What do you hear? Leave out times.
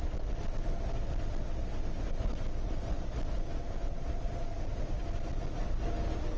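Semi truck running at highway speed, heard from inside the cab: a steady, loud drone of diesel engine and road noise with a faint whining tone that slowly rises in pitch.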